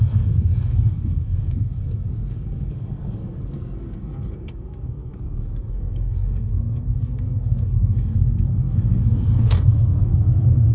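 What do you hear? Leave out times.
Low rumble of a 2008 Volkswagen Passat 1.8 TSI running.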